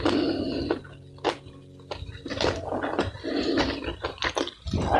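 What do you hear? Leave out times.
Close-miked eating sounds: irregular chewing and crunching of rice mixed with crushed krupuk crackers, with small crisp clicks between the chews.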